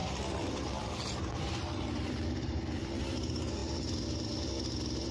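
An engine running steadily at a low, even pitch.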